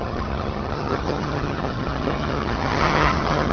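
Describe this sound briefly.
Wind buffeting the microphone of a camera carried while riding a mountain bike over packed snow and ice, with a low rumble that swells and fades and a few short knocks.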